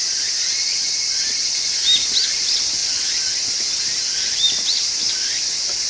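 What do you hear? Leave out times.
Steady high-pitched chorus of insects.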